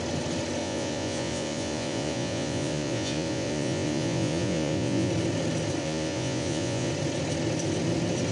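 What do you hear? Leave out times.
John Deere 6630 tractor's six-cylinder diesel engine running steadily under load while pulling a Väderstad Rapid 300 seed drill.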